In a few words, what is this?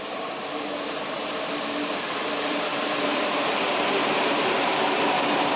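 bullet train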